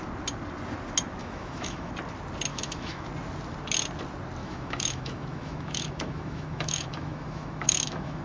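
Sharp metallic clicks, scattered about once a second and some in quick pairs, as a wrench or ratchet is worked on a bus's S-cam air-brake assembly. A faint low hum comes in about halfway.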